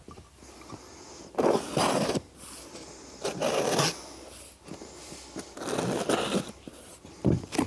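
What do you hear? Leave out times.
Cardboard shipping boxes being handled and opened: irregular scraping and rustling of cardboard flaps and packing, with a few sharp knocks as boxes are set down on the table.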